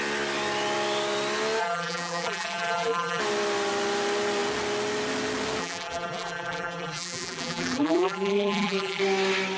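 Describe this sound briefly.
Turbocharged 2JZ inline-six of a Toyota Supra drag car at full throttle on a pass.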